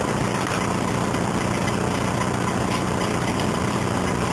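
Steady low background hum, engine-like, with two short sharp clicks in the first second.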